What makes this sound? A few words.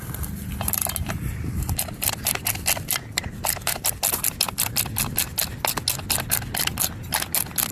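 ratchet wrench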